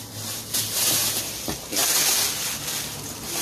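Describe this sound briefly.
Rustling and handling noise as items from a shopping haul are rummaged through and picked up.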